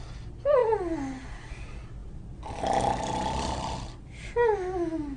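A man imitating snoring, twice: each time a rasping snore on the in-breath, then a falling, whistle-like glide on the out-breath, the comic mock-sleeping snore.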